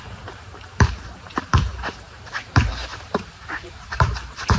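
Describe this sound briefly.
Basketball bouncing on an outdoor court surface.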